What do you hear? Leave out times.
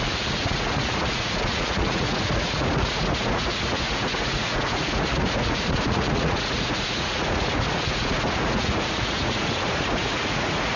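Wind buffeting the microphone.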